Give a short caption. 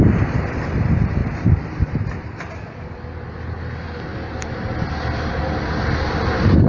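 Large tour bus moving along.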